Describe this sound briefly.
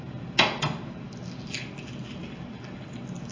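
Hard-boiled egg being cracked and peeled by hand.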